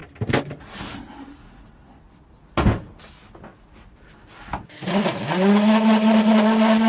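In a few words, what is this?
nail gun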